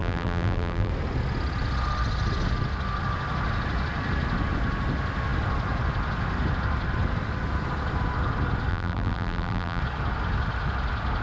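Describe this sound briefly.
A light aircraft's engine and propeller droning steadily in flight.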